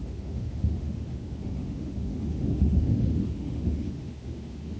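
Thunder rumbling low, swelling to its loudest about three seconds in and then easing off.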